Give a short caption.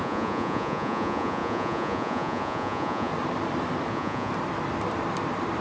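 Inside a Montréal Métro AZUR rubber-tyred train running through a tunnel: a steady, even rumble of tyres and running gear with a constant low hum underneath.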